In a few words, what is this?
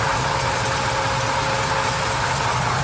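car engine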